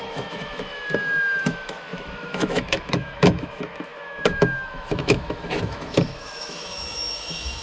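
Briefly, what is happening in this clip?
Vinyl soffit panels being handled and pushed into place overhead: a run of sharp plastic clacks and knocks, with short squeaks as a panel scrapes along its channel.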